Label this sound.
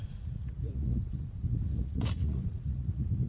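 machine gun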